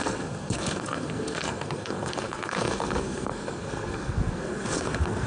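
Footsteps crunching on a gravel driveway: scattered light crunches and clicks at an uneven pace.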